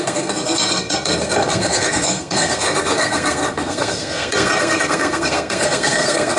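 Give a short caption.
Nozzle of a Fevibond adhesive tube scraping and rubbing along the metal rim of a subwoofer chassis as glue is laid around it for the new cone's surround: a continuous scratchy rasp with small clicks.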